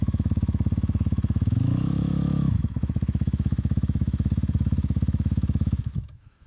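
Yamaha YZ250FX dirt bike's single-cylinder four-stroke engine idling with an even, rapid thump. It gives one short blip of the throttle about one and a half seconds in, then stops near the end.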